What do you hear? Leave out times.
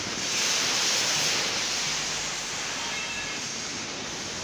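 Container truck running, under a steady rushing noise of wind on the microphone.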